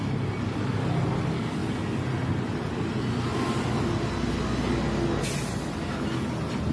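Road traffic with a large truck's engine running close by, a steady low rumble. There is a short burst of hiss about five seconds in.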